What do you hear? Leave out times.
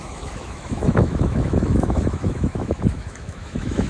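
Wind buffeting the microphone in uneven gusts.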